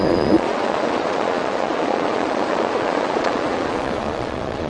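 Rushing water of a river running over rocky rapids: a steady hiss that slowly fades toward the end.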